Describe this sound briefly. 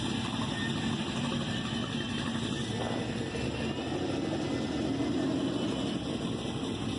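Several cars' engines running as they drive slowly past one after another, a steady, loud engine and exhaust sound with no hard revving.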